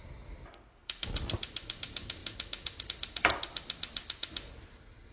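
Gas stove's electric spark igniter clicking fast and evenly, about eight clicks a second, for three and a half seconds, starting about a second in and stopping suddenly.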